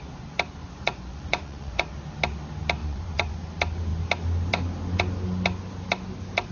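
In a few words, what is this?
ticking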